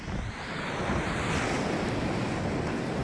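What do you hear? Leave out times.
High-flowing whitewater rapids rushing and churning around a kayak, with a steady heavy rumble of the river; spray and wind buffet the microphone. The river is running high, near 4000 cfs.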